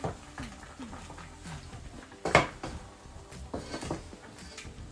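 A cooking spoon knocking and scraping against a pot while stirring turkey pieces in boiling broth, in scattered strokes with one sharp knock about two and a half seconds in.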